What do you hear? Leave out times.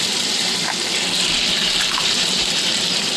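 Eggs sizzling in hot fat in a frying pan, a steady hiss full of small crackling pops.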